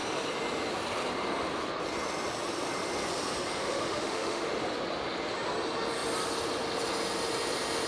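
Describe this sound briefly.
Steady mechanical running noise with a faint whine from radio-controlled model trucks and construction machines with electric drives and hydraulics.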